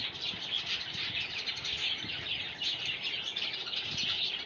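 A flock of caged budgerigars and finches chirping and chattering continuously, many small overlapping high calls.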